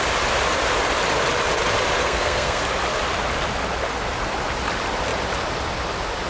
Jinsnan, New Taipei City - The sound of the waves